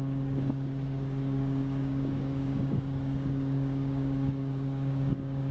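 BC Ferries ship's horn sounding one long, steady low blast that cuts off near the end.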